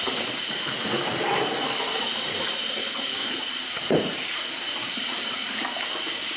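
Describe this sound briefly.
Milwaukee M18 drum drain snake running with a steady high whine, its 7/8-inch cable spinning in a floor drain with irregular clanks and knocks as it works through a clogged sewer line.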